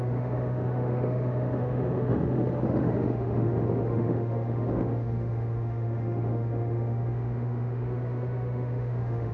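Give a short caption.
Small outboard motor running steadily, driving an inflatable boat along a river.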